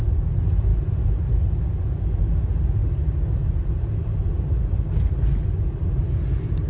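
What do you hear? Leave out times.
Steady low rumble of road and engine noise inside a moving car.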